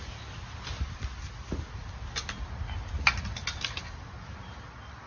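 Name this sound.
bag handling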